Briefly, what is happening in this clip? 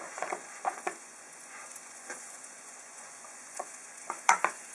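Potato cakes frying in melted butter in a frying pan, a steady low sizzle.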